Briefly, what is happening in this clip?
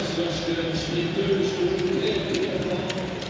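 Speed skating arena crowd cheering, many voices together, as skaters cross the finish line. Scattered sharp clicks sound through the din.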